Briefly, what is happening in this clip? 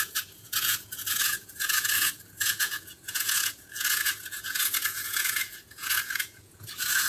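Small kitchen knife peeling whole apples.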